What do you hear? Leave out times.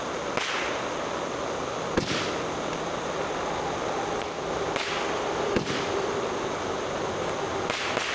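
Crazy Clubs Roman candle firing.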